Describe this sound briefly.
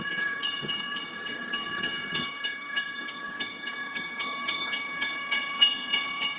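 A VIA Rail passenger train passing close by.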